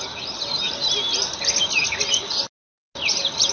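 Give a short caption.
A dense chorus of small birds chirping and twittering, many quick overlapping calls.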